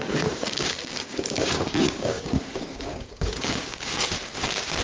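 A cardboard shipping box being opened by hand, then a clear plastic bag crinkling as it is pulled off a polystyrene foam box. The sound is an irregular run of rustling and crackling with many sharp crinkles.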